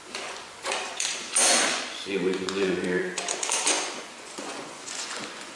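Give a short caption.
Scattered clicks, taps and knocks of plastic and metal parts being handled while the high-pressure hose is fitted to an electric pressure washer.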